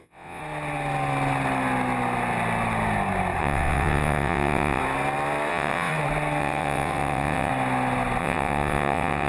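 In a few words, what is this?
motorcycle engine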